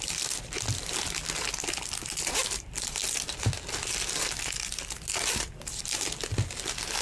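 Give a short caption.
Foil wrappers of 2019 Bowman baseball card packs crinkling in irregular bursts as they are torn open and handled.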